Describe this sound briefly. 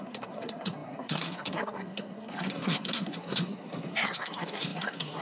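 Steel scaffold frame being handled, its parts giving irregular sharp metal clicks, knocks and rattles.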